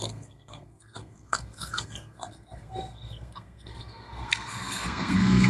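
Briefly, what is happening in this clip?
Close-up chewing of crunchy raw vegetables and food, a run of short clicks and crunches.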